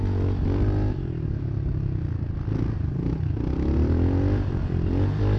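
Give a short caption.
Small single-cylinder four-stroke pit-bike engine under hard riding, revving up and dropping back again and again as the rider works the throttle through the track, heard close up from the rider's helmet camera with a low rumbling underneath.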